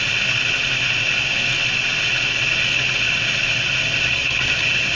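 Steady hiss, with one faint click about four and a half seconds in.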